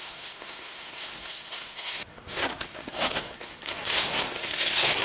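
Aerosol can of silicone water-repellent spray hissing in a steady stream onto a tent's nylon fly sheet, stopping about two seconds in. Then more hissing of spray mixed with the crinkle of the tent's fabric skirt being handled.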